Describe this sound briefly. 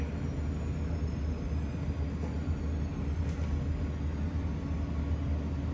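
Steady low hum of commercial kitchen equipment running, with faint high tones slowly falling in pitch.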